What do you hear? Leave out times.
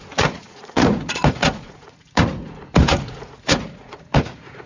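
Pistol shots fired at a car.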